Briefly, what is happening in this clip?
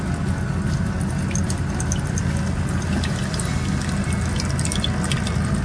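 Bosch Tassimo pod coffee machine brewing: coffee trickling and dripping into a ceramic mug over a steady low hum.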